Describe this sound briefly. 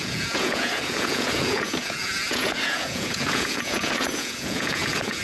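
Mountain bike rolling over a rough, rocky trail: the tyres crunching over rock and dirt, with frequent clicks and knocks as the bike rattles over the bumps.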